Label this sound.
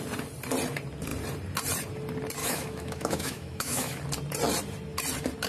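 spatula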